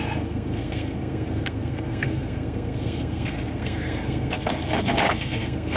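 An engine idles steadily in the background, under scattered clicks and a few louder scrapes about three-quarters of the way through as hands work corrugated plastic drainage tile and fittings in a dirt trench.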